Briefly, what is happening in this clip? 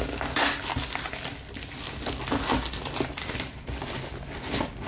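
Black plastic mailer bag wrapped in clear packing tape crinkling and tearing as a box cutter slits it open, an irregular run of rustles and sharp crackles.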